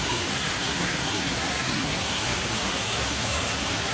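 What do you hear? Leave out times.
Small woodland waterfall on a beck, heard close up at its foot: a loud, steady rush of falling water.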